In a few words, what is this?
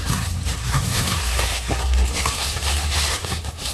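handling noise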